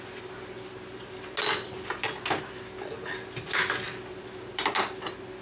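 Metal kitchen utensils clinking and clattering, a knife and spoon knocking against the sink and cutting board. There are a few sharp clatters, the loudest about one and a half seconds in and others around the middle and near the end, over a faint steady hum.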